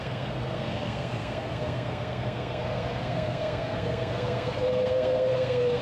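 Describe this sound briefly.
Heavy truck diesel engines running on a steep mountain road, with a steady low hum and a whine that comes and goes.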